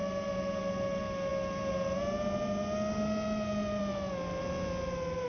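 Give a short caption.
Electric motors and propellers of a 6-inch FPV racing quadcopter (XNova 2206 2000 kV motors, HQ 6x3x3 props), heard from the camera on the drone: a steady whine whose pitch rises and falls with throttle.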